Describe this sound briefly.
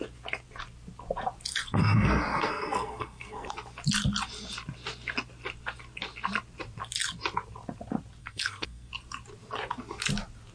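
Close-miked chewing of a Burger King Whopper: a steady run of short mouth clicks, smacks and small crunches.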